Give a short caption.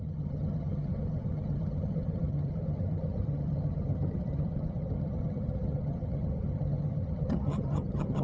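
Motorcycle engine running steadily under way.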